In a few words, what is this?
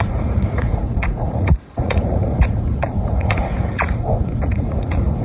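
clicking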